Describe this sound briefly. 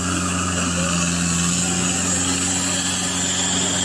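Mustang 940 skid loader's turbocharged Yanmar 4TNE84 four-cylinder diesel running steadily as the machine drives.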